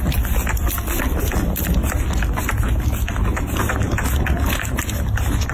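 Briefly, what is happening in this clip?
Newborn puppies suckling at their mother's teats.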